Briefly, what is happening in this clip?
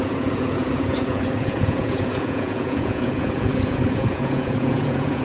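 A steady machine hum with a low rumble, like an electric fan or cooler running, with a few faint clicks.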